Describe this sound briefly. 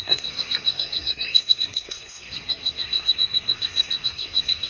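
A night-calling animal gives a fast, high-pitched pulsing trill that runs on in long stretches with brief breaks. Scattered sharp crackles from the burning wood fire sound over it.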